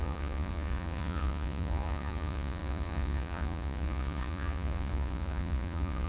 Taipei Botanical Garden - Chat
Group chat between foreign caregivers, Sony Pcm D50+ Soundman OKM II